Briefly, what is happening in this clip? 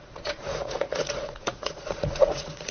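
Rustling with scattered light clicks and taps: a set of pencils being handled and packed into a large fabric pencil case.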